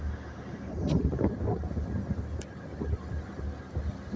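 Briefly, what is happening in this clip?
Small boat underway at sea: a low, uneven rumble of wind buffeting the microphone over the running boat.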